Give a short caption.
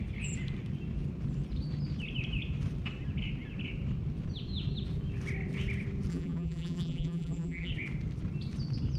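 Backyard songbirds chirping in short, repeated calls over a steady low background rumble, with scattered faint clicks.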